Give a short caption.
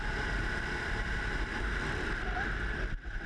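Go-kart engine running continuously under throttle as the kart laps the track, with a few brief dips in the sound.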